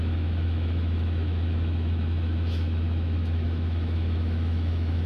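Steady cabin drone of a jet airliner in cruise flight: engine and airflow noise through the fuselage, a strong low hum with a fainter steady tone above it.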